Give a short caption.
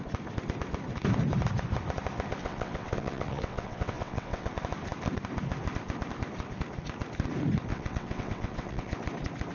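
Bolognese-style ground battery fireworks firing: a rapid, unbroken barrage of firecracker reports.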